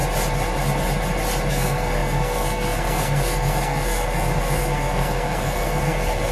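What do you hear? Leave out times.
Hand sanding of the engine-room bilge ahead of topcoat: irregular scratchy rubbing strokes that come in bursts. Under them runs the steady hum of engine-room machinery, with a constant tone.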